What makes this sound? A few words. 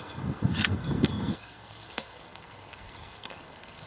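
pouring liquid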